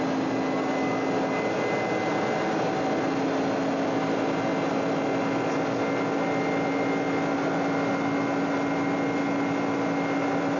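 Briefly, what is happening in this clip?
Cabin noise of a Boeing 747-400 climbing, heard inside the cabin: the steady rush and drone of its GE jet engines.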